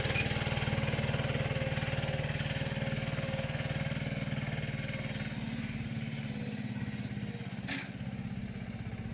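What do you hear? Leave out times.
Patpat, a two-wheel tractor pulling a trailer, with its single-cylinder diesel engine running steadily as it travels along a dirt track.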